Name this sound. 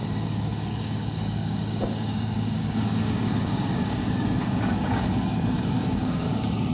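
excavator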